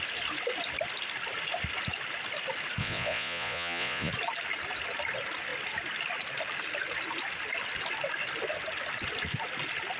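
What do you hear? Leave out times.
Shallow stream trickling and rushing steadily over rock, with scattered light clicks and taps from sticks and reed strips being handled close by.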